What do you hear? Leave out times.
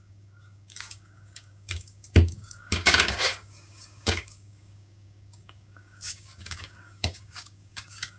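Paper crafting on a desk: scattered taps and knocks of tools and paper pieces, with short rustles of paper being cut or handled.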